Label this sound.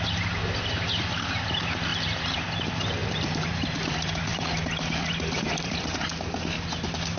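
horse hooves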